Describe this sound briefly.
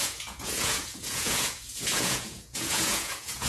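Foam packing wrap being unwound and pulled off a bicycle frame: rustling and crinkling in irregular bursts.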